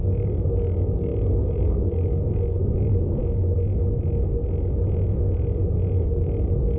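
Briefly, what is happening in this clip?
Wind buffeting the microphone of a bicycle-mounted camera while riding, with road rumble from the bike rolling on asphalt.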